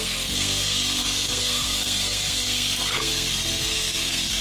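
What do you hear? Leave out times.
A metal spoon scraping thick spaetzle batter out of a glass bowl into a plastic spaetzle press, making scattered clicks and taps, over a steady sizzling hiss from the stovetop.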